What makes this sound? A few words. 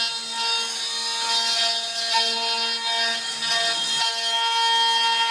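CNC router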